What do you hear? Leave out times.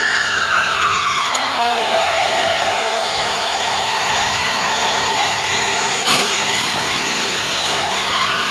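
Passing parade fire engines sounding their sirens.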